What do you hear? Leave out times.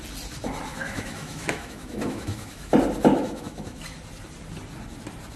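Coloured pencil scratching and rubbing faintly on paper as a drawing is shaded in, with a few brief louder rustles and taps of the paper and pencil.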